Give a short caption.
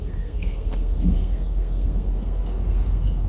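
Outdoor ambience: a steady low rumble with small birds chirping and a few light clicks of handling.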